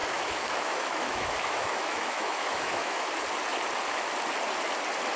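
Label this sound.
creek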